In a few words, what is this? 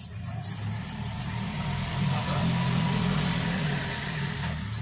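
vehicle engine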